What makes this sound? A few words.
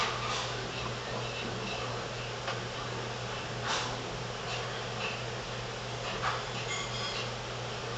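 breathing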